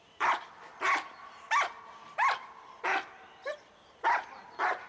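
Young German Shepherd barking repeatedly at the protection-training helper, about eight loud barks in a steady rhythm roughly two-thirds of a second apart.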